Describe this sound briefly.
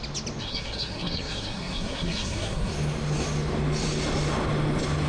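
The noise of a train passing on a railway bridge fades out.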